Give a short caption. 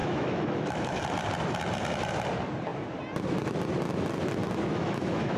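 Fireworks display: aerial shells bursting in a dense, continuous barrage, thick with rapid crackling.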